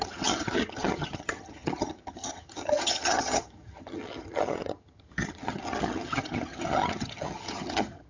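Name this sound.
card pack wrapper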